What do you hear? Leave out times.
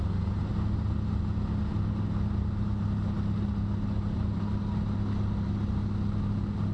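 Steady multi-rotor drone motor and propeller hum with a few fixed low tones.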